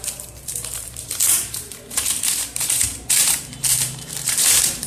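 Gift wrapping paper crinkling and rustling as a small wrapped package is picked at and peeled open by hand, in irregular bursts, the loudest about one and a half seconds in and again near the end.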